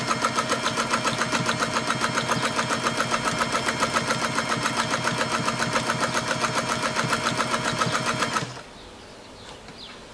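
Bernina 117-K sewing machine running at a steady speed, sewing a fast, even rhythm of stitches over a steady hum. It stops abruptly about eight and a half seconds in.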